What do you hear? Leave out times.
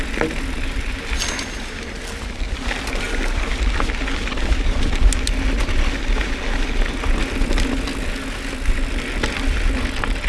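Mountain bike riding on a dry dirt trail, picked up by a handlebar-mounted camera: wind rumble on the microphone and tyre noise on the dirt, with scattered clicks and rattles from the bike over bumps.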